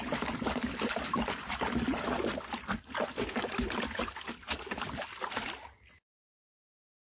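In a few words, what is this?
dog splashing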